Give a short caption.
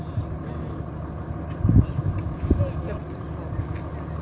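A vehicle engine idling steadily, a low hum.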